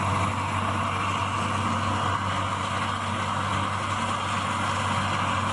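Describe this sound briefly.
Heavy farm machinery running steadily under load: a New Holland FX 450 self-propelled forage harvester chopping standing corn.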